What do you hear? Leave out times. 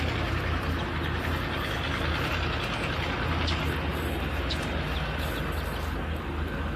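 Distant excavators and dump trucks at work: a steady low diesel-engine rumble, with a few short high bird chirps.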